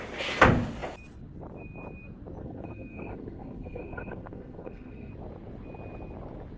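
A train's sliding door runs shut and slams with a loud thud about half a second in. Then a regional train's door-closing warning beeps, a short high beep about once a second, five times, while its yellow double doors slide shut.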